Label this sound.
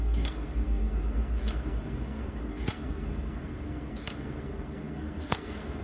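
cold welder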